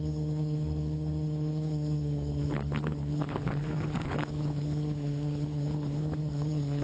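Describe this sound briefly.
Quadcopter's electric motors and propellers humming steadily, heard from a camera on the craft itself.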